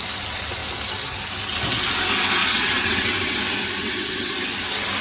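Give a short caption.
Boiled white peas and potatoes in their cooking water poured from a steel pot into a kadai of hot masala.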